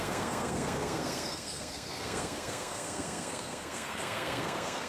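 Gentle surf washing onto a sandy beach, a hiss of water that swells and ebbs in slow surges.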